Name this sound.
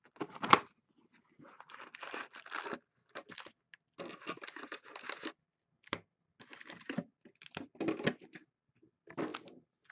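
card packs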